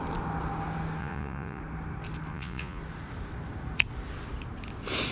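A single sharp click from a spinning reel being handled, about four seconds in, over a steady low hum; a short hiss follows near the end.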